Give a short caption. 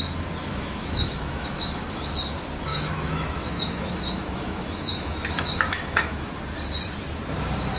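Chopped onions, spices and ginger garlic paste frying in ghee in a metal pot, sizzling while a steel spoon stirs through them.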